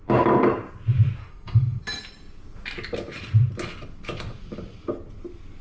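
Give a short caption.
Kitchen utensils clinking and knocking.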